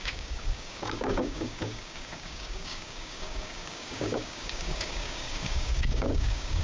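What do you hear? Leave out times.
Clear plastic bag crinkling and rustling as peeled santol fruits are handled and placed into it.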